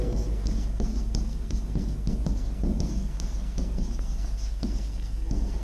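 A stylus writing by hand on an interactive touchscreen whiteboard: a run of short, irregular taps and strokes.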